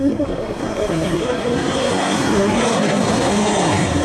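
A motor vehicle's engine running and growing louder.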